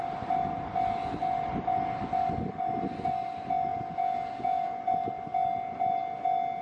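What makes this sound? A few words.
crossing bell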